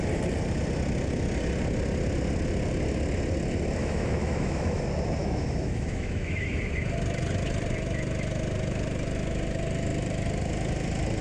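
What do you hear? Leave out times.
Racing go-kart engine running hard at speed, its pitch slowly rising and falling with the throttle through corners and straights, buried in heavy wind rumble on the kart-mounted camera's microphone.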